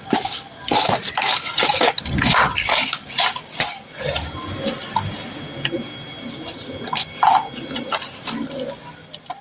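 Hands mixing and kneading wet flour bait dough in a plastic bowl, with water poured in bit by bit: irregular soft taps, clicks and squelches, busiest in the first few seconds and sparser after.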